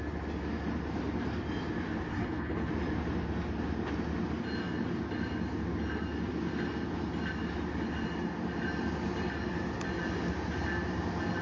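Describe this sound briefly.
Diesel locomotives of a CN freight train approaching on the near track, their engine drone growing steadily louder as the lead units draw near.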